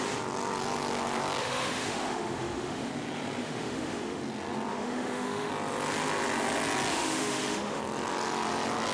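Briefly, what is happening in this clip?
Several racing lawnmower engines running hard around a dirt oval.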